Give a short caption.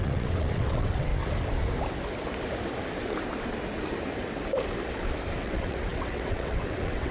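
Steady trickling and lapping of water.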